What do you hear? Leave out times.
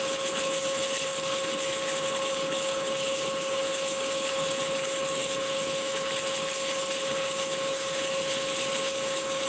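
Stick-welding arc from a 2.5 mm Esab OK 48.00 7018 electrode burning without a break on an open root pass: a loud, steady hiss, with a steady tone running underneath.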